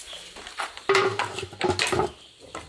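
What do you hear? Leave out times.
A rag scrubbing over the metal lid and rim of a barrel roaster.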